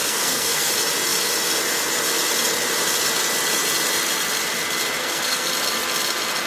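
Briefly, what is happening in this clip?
1954 Vactric R45 upright vacuum cleaner running steadily with a high motor whine over a dense rush of air, as it sucks up rice grains from a carpet.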